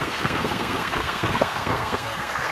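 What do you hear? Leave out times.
Wind rushing over the microphone together with the running and rattling of a pickup truck driving over a rough dirt road, heard from its open cargo bed: a steady noisy rush with small irregular jolts.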